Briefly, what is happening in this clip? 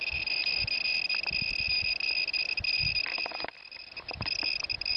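Gamma Scout Geiger counter sounding a steady high-pitched alarm beep over pitchblende: the raised radiation of uranium ore, with scattered clicks underneath.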